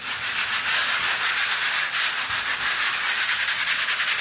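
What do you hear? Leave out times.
A plaster wall being sanded by hand with 150-grit sandpaper on a block, a rasp of quick back-and-forth strokes. It comes in four short bursts with brief pauses.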